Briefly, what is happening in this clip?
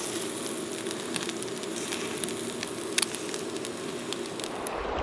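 Food sizzling in a stainless frying pan, with a few light clicks of a spatula.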